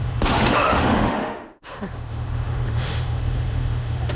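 Motorcycle engine idling at a standstill, the rider's Yamaha XJ600S Diversion inline-four, a steady low rumble. It follows a short rush of noise and a brief dropout about one and a half seconds in.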